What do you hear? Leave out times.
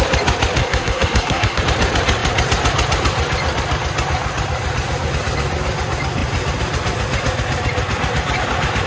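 Three-wheeled công nông truck's 24-horsepower single-cylinder diesel engine chugging in a fast, even beat as the loaded truck drives along.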